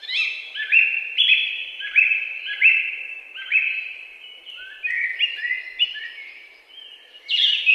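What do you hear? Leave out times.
A songbird singing.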